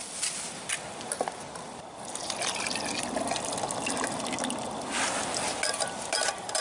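Stock poured from a small metal pan into a pot of stew: a steady trickling splash from about two seconds in, with a few sharp metallic clinks of pan and spoon against the pot near the end.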